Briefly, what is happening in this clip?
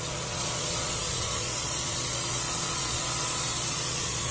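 StarQ W3 electric pressure washer running steadily, its motor humming under the hiss of the water jet as it rinses a car.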